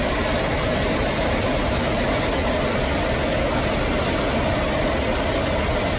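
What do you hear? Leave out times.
Cabin noise of an Airbus Helicopters H125 in flight.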